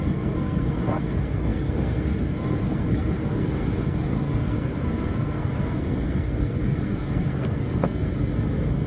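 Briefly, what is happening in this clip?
Royal Enfield Continental GT 650's parallel-twin engine accelerating.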